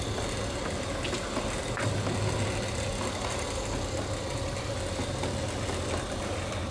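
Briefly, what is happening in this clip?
HO-scale Fleischmann class 78 model steam tank engine running along the track with its coaches, a steady mechanical whirr and rail hiss that slowly fades as the train moves away.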